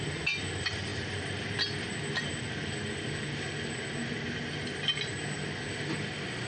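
Scrap aluminium pieces clinking as they are dropped into a hot crucible: a handful of sharp, separate clinks over the steady hum of the furnace's electric blower.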